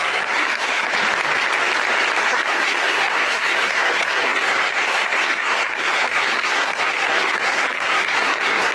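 Audience applauding, a dense and steady clapping from many hands.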